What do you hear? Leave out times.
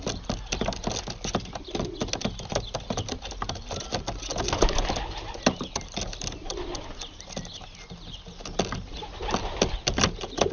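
Racing pigeons cooing close by, with many sharp taps as they peck at the loft floor.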